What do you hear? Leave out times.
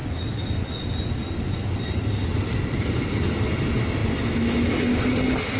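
Electric commuter trains running through the station, a steady rumble of wheels and running gear.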